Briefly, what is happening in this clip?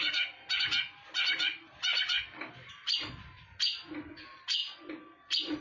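Long-tailed shrike (cendet) calling.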